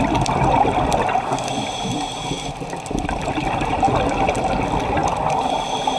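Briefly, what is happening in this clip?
A scuba diver breathing through a regulator underwater.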